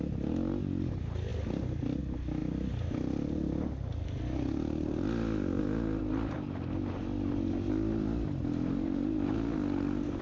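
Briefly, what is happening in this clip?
Dirt bike engine heard from on board, its revs rising and falling over and over as it is ridden along a rough, rocky trail, with short knocks and rattles from the bumps.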